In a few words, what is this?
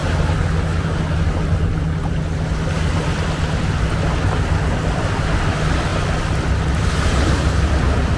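waves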